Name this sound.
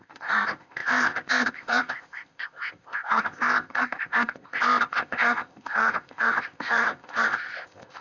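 duck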